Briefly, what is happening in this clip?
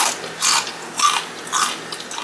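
Close-up crunching and chewing of crispy Popeyes fried chicken: irregular crisp crunches of the fried breading as it is bitten and chewed, with quieter chewing between.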